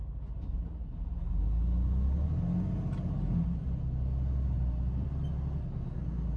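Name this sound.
truck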